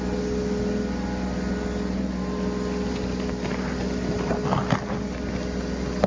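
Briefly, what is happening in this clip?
Kubota U27-4 mini excavator's diesel engine running steadily under hydraulic load while it digs.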